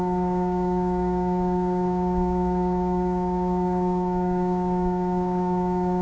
Sound effects > Other mechanisms, engines, machines
Electrical hum in the entrance at night
Hum of electrical origin in the entrance at night. Unknown equipment, possibly broken exhaust fan in the Internet provider's equipment. Main frequencies: 176, 365, 906 Hz, 2 kHz. Recorder: Tascam DR-40. XY.
hum, electric, noise